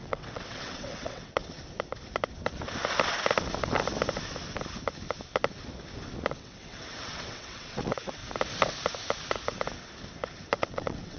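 Wind rushing over an action camera's microphone and edges scraping across packed snow on a downhill run, the hiss swelling and easing, with many sharp clicks and knocks in clusters.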